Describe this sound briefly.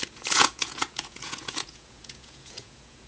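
A trading card pack wrapper being torn open by hand.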